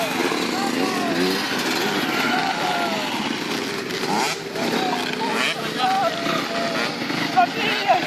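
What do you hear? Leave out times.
Several motocross bike engines revving, their pitch rising and falling as the bikes ride past, with voices mixed in.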